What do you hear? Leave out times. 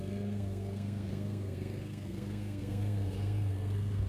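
Walk-behind gas lawn mower engine running at a steady speed while cutting grass.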